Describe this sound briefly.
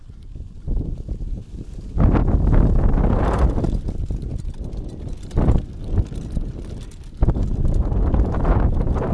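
Mountain bike rolling fast down a rough grassy trail: tyre rumble and rattling of the bike over bumps, under heavy wind noise on the camera microphone that surges and drops several times.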